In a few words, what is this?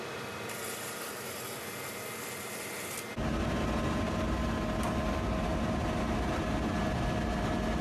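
welding arc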